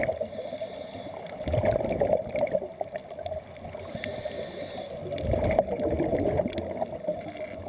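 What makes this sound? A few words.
bubbles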